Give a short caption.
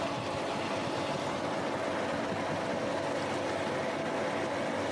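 Stainless-steel QX-22 papaya washing machine running. Its tank of water churns and bubbles over a steady mechanical hum.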